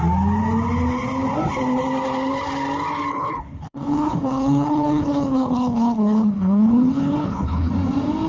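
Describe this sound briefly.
Drift cars' engines held at high revs, pitch swinging up and down repeatedly as the drivers work the throttle through the slide, over a steady haze of tyre squeal.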